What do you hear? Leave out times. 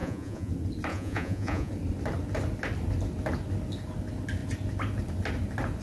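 Metal spoon clinking and ticking against a clear plastic cup while stirring two-part clear coat with its hardener and thinner.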